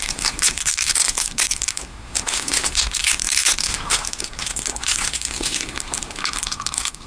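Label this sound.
candy wrapper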